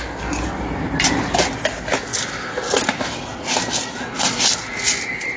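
Scattered small clicks and rustles of hands handling a small plastic jar of fertiliser granules, roughly one sharp click every second.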